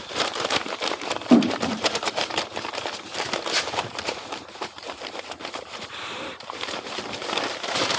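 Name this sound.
sack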